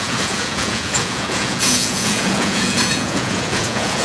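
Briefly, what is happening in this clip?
Freight cars of a long train rolling past close by: steady rumble and clickety-clack of steel wheels over the rail joints, with brief high-pitched wheel squeals a few times.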